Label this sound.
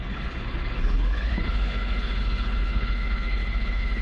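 engine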